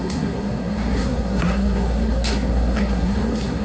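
Light plastic clicks and knocks from a phone being fitted into an Ulanzi ST-02L tripod phone holder, about one a second, the sharpest about one and a half seconds in, over a steady low hum.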